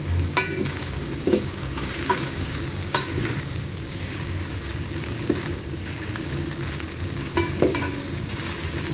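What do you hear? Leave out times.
Boiled spaghetti frying in oil and butter in an aluminium pot: a steady sizzle, with a metal fork clinking and scraping against the pot at intervals as the noodles are tossed.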